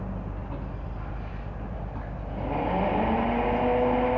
Rijeka, Croatia - The Art Of Noise
2013 - The infinite variety of noises is infinite
31 December 2013, ~16:00